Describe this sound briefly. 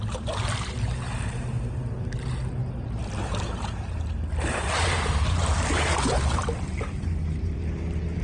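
Lakeshore ambience: small waves washing on a pebble beach.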